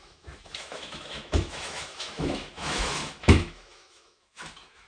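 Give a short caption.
OEX lightweight folding camping cot being handled, with its fabric bed rustling and its frame knocking several times.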